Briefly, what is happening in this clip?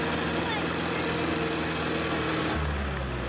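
Antique farm tractor engine pulling steadily under load as it drags a weight-transfer sled slowly down the track.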